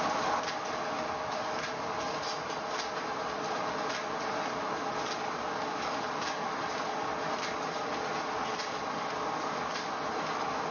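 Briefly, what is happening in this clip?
Steam-powered sawmill machinery running: a single-cylinder steam engine turning the belts, pulleys and big circular saw, giving a steady clattering hum with light ticks now and then.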